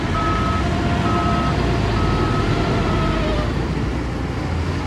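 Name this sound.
reversing beeper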